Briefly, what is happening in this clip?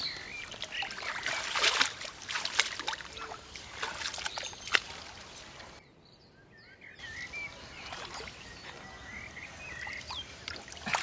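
Hands sloshing and splashing in shallow muddy water.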